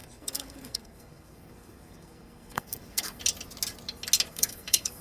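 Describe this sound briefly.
A wrench working the mounting bolts of a truck's power steering box, with scattered sharp metal clicks and clinks.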